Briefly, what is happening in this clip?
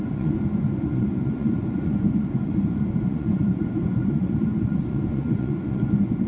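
Jet airliner cabin noise in flight: the steady, even roar of the twin jet engines and airflow heard inside the cabin from a seat over the wing, with a faint steady whine above it.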